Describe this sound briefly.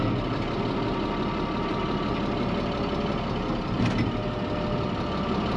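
A tow truck's engine running at low speed, heard from inside its cab as the truck creeps forward in first gear.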